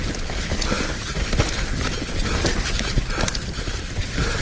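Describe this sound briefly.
Mountain bike riding fast down a dirt singletrack: steady tyre rumble over the trail with a dense, continuous clatter and knocking of the bike's frame and parts over bumps and roots.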